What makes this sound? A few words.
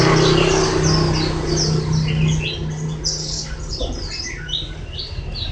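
white-eye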